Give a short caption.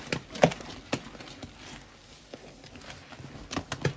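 A sponge loaded with thick, foamy soft-scrub cleanser paste being squeezed and scrubbed against a sink surface: wet squishing and irregular sharp clicking of foam and paste.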